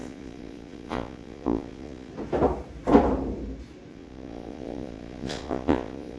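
Pool balls on a bar box table: a series of sharp knocks and clacks, the loudest about halfway through. Near the end two quick clicks come close together as the cue tip strikes the cue ball and it clacks into an object ball.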